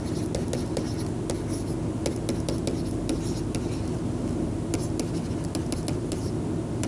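Stylus writing on a pen tablet: irregular sharp ticks and light scratches of the pen tip, a few a second, over a steady low hum.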